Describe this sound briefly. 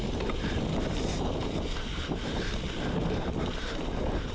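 Wind rushing over the camera microphone as a gravel bike rolls along a dirt forest road, its tyres running over the packed dirt and loose gravel with scattered small clicks and rattles.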